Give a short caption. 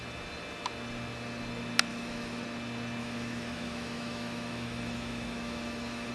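Steady low electrical hum with faint hiss, the room tone of a quiet dim room.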